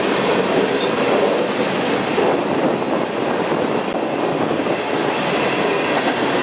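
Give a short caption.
Freight train rolling at speed, heard from aboard one of its cars: a loud, steady rumble and rattle of the wheels on the rails, with a few sharper clacks.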